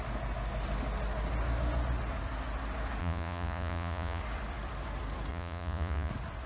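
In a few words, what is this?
diesel engine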